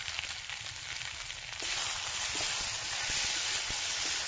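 Pieces of giant taro (mankochu) sizzling in hot oil in a steel wok as a metal spatula stirs them, with faint scrapes and knocks of the spatula on the pan. The sizzle grows louder about two seconds in.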